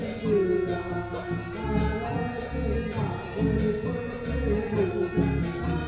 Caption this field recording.
Dharma meeting, traffic sound, Binaural recordings, Sony PCM D100+ Soundman OKM II